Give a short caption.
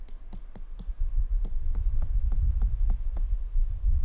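Wind buffeting a GoPro microphone that has lost its windscreen.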